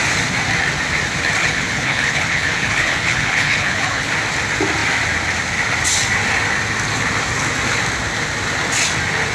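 Steady running of a portable concrete mixer, its engine and turning drum making an even noise, with a few short sharp clicks on top.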